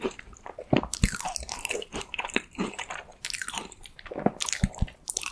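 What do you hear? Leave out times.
Biting and chewing an Oreo cream tart.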